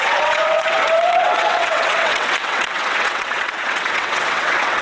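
Audience applauding, starting with a few whoops.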